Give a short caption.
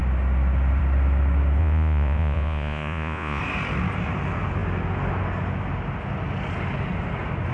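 Engine and road noise of an owner-type jeep heard from inside while driving.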